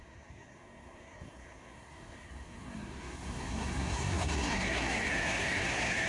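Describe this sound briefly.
Two trains passing at speed on the main line, one after the other.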